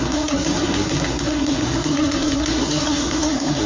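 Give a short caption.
Submerged arc welding on X80 pipeline steel: a steady hum with dense fine crackle from the arc burning under the flux.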